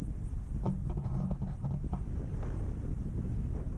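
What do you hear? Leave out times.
Wind buffeting the action camera's microphone in flight: a steady low rumble that swells at times.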